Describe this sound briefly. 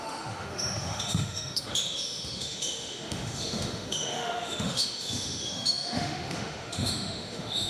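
Live sound of a basketball game echoing in a large gym: a ball bouncing on the hardwood court again and again, with sneakers squeaking and players and onlookers shouting.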